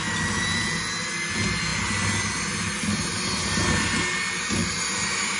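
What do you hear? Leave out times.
Electric hand mixer running steadily with a high whine, its two beaters churning peanut butter and butter in a glass bowl.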